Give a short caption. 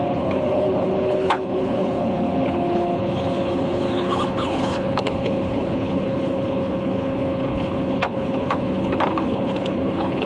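A steady motor drone holding one pitch throughout, with a few sharp clicks and knocks scattered over it.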